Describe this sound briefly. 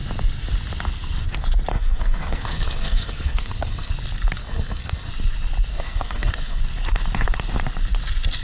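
Mountain bike riding over a rough, dry dirt trail: a steady low rumble with frequent clicks and rattles as the bike jolts over the ground, with wind buffeting the microphone.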